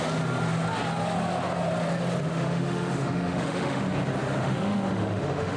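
Banger racing cars' engines running at speed around the oval, a loud steady drone from several cars, with one engine note falling in pitch about half a second in as a car passes.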